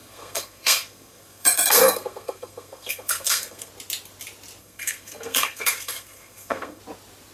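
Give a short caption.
Eggs being cracked with a knife over a plastic bowl of cottage cheese, with a utensil knocking and scraping in the bowl: scattered sharp taps and clinks at irregular intervals.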